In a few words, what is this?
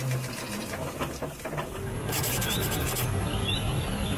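birds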